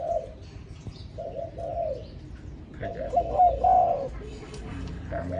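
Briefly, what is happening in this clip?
Spotted dove cooing.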